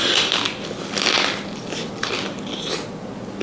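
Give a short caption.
Close-up crunching and chewing of crispy deep-fried salted pork knuckle.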